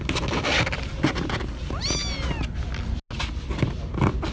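Four-week-old kitten giving one short meow about two seconds in, rising then falling in pitch, amid faint rustling and a few light clicks.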